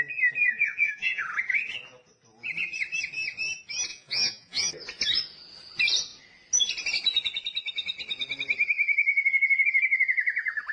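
White-rumped shama (murai batu) singing: quick phrases of clear repeated whistled notes, then a long fast trill of about four seconds that slowly falls in pitch.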